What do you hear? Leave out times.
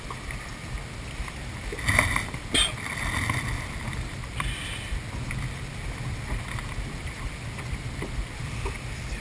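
Water lapping against a dragon boat's hull.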